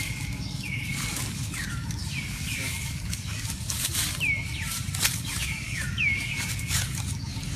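Juvenile macaque screaming over and over while an adult pins it down, about a dozen short shrill calls, each dropping sharply in pitch and then held briefly. Sharp crackles of dry leaves come between the calls.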